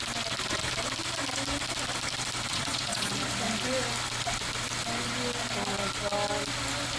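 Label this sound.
underwater bubbles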